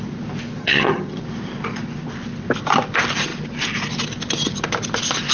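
Handling of a plastic tub and white plastic lab containers on a bench: scattered knocks and clicks, with a sharper knock about half a second in and a run of small quick clicks near the end, over a steady low hum.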